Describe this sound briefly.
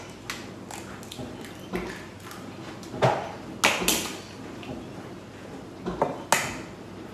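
A whisk clinking and scraping against a glass jug while pancake batter is mixed, with scattered sharp clinks and knocks of kitchen things being handled and set down on the bench.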